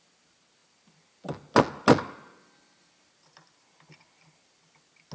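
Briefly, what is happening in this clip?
Hammer striking a steel pin punch, metal on metal, to drive a roll pin out of a clutch hydraulic fitting held in a vise.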